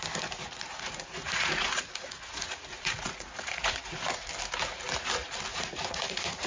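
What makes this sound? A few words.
canvas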